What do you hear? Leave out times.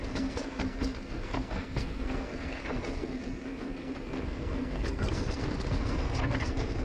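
Wind buffeting the camera microphone over the rumble and clatter of a mountain bike descending a dirt trail, with frequent knocks from the bike over bumps and a steady hum underneath.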